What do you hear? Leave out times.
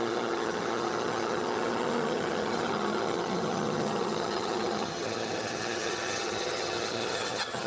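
Festool plunge-cut track saw running on its guide rail, cutting a 45-degree miter through a beech butcher block countertop, with a dust extractor drawing through its hose.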